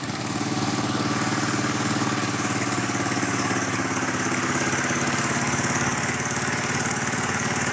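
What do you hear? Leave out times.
Briggs & Stratton 20 hp OHV V-twin engine of a lawn tractor running loud through a homemade dual exhaust of old lawnmower mufflers.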